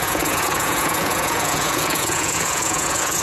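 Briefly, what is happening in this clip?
Live-steam model locomotive, a Roundhouse Taliesin, standing in steam with a steady hiss of escaping steam.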